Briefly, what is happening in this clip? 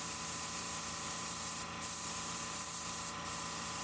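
An airbrush with a siphon-feed paint bottle spraying paint onto paper towel.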